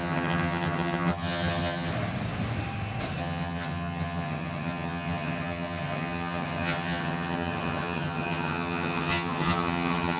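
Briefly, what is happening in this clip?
Electric trams passing close along street track: a steady rumble of wheels on rails and traction drive.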